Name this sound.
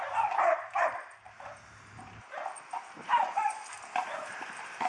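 dog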